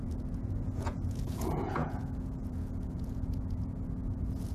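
Steady low electrical hum, with a brief rustle and a couple of light knocks about one to two seconds in as someone moves and handles tools at the bench.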